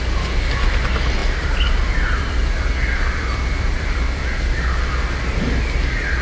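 Birds calling again and again, with short falling calls that overlap, over a steady low rumble.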